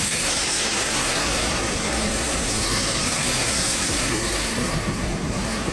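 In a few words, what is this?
water pouring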